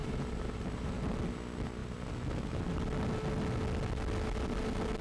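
Micro quadcopter's RCX 1804 brushless motors and propellers buzzing in flight: a steady hum that grows stronger about two and a half seconds in, over a dense rushing noise.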